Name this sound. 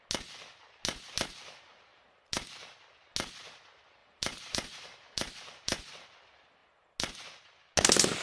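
gunshot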